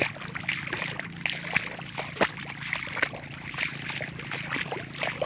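Footsteps wading through the shallow water and mud of a flooded rice paddy: irregular splashes and sloshes, roughly one or two a second.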